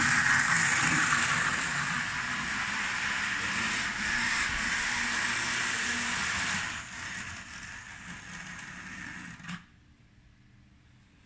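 Bachmann OO gauge James model locomotive, freshly converted to DCC, running steadily around the track under DCC control. Its sound fades as it slows and stops, between about seven and nine seconds in.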